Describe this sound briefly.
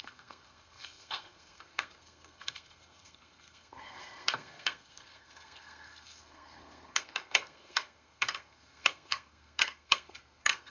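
Metal hand tools clicking and clinking against the brass fitting on an oil burner's fuel-pump oil line.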